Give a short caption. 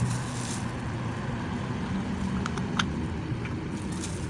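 Steady low rumble of background noise.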